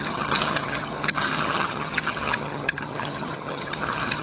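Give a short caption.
Wind rushing over the microphone and choppy water slapping and splashing against a kayak hull, a steady noise with uneven swells.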